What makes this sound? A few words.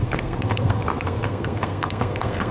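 horse hooves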